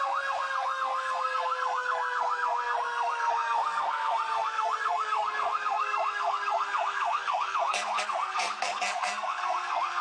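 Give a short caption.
Several passing fire engine sirens sound loudly and overlap, in a fast yelp.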